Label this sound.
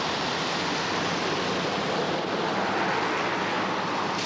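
rushing noise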